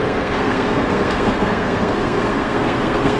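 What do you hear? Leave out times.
Steady rumble of a bicycle rolling along a concrete path, mixed with wind noise.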